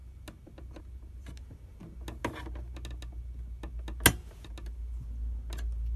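Small flathead screwdriver tip clicking and tapping against a metal E-clip on a steel pin in the printer's carriage frame, a few light ticks, then one sharp metallic click about three and a half seconds in as the E-clip snaps onto the pin.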